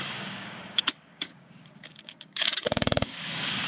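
C9 light machine gun (5.56 mm) firing a short burst of automatic fire about three seconds in, followed by a long rolling echo across the open range. Two sharp single cracks come about a second in, and the echo of an earlier burst is still dying away at the start.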